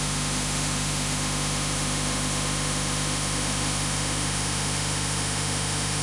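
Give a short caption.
Steady static hiss with a low, unchanging electrical hum beneath it, and no speech: the recording's own noise floor.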